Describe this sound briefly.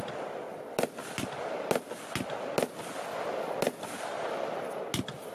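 Compound fireworks cake firing its finale.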